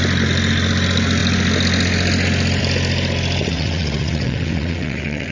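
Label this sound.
tractor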